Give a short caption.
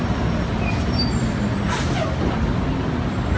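City street traffic: the steady rumble of heavy vehicles.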